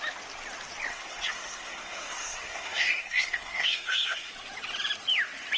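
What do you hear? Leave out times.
Bird calls, many short whistled chirps and down-slurred notes, over the steady rush of a shallow river.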